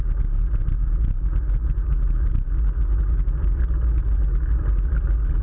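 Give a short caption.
Steady low wind rumble on the microphone of a camera riding along on a moving bicycle.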